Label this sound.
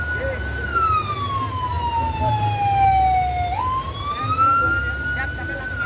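siren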